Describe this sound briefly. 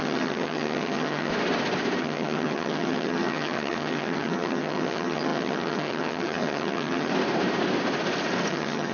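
Hidromek 390 tracked excavator working in a quarry.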